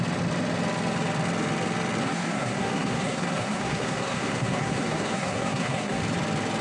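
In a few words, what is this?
vehicle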